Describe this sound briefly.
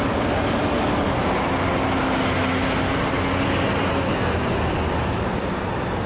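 Steady city traffic noise with the low hum of a running engine.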